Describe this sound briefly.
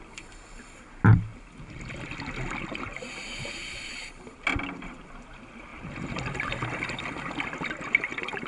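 Scuba regulator breathing underwater.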